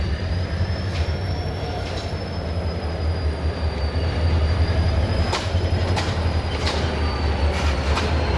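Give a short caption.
Diesel locomotive 65-1300-6 shunting at low speed: its engine runs with a steady low drone while the wheels squeal on the track in a high whine that wavers up and down.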